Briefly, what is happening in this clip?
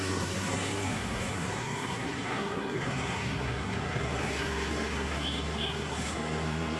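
Busy city road traffic: a nearby vehicle engine revving up and dropping back again and again as it changes gear, with short horn toots a few times.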